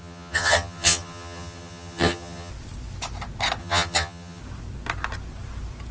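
Sharp clicks and taps of plastic makeup cases being handled and opened, including a lip balm case having its cap taken off. The loudest click comes about half a second in, followed by a scatter of lighter clicks.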